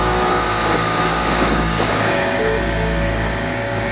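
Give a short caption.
Small outboard motor running steadily, pushing a wooden pirogue across the river.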